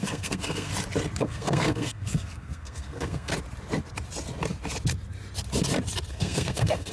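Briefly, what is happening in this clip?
A cabin air filter being slid by hand into its plastic housing under the dashboard: irregular scraping and rustling with plastic clicks and knocks.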